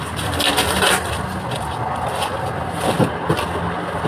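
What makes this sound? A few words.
bubble wrap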